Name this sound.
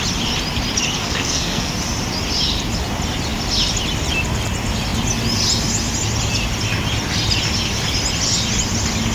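birds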